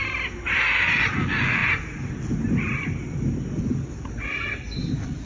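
Macaws calling: about five loud squawks, the strongest two coming about a half to one and a half seconds in and a last one near five seconds.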